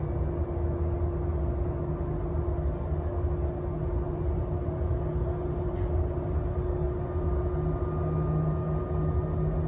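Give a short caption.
Cabin noise of a Solaris Urbino 18 electric articulated bus under way, heard inside.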